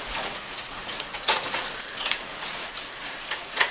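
Rustling of camouflage clothing and a loaded tactical vest with irregular light clicks and knocks of gear and an airsoft rifle as a person steps into place, with a few sharper knocks about one and a half seconds in and near the end.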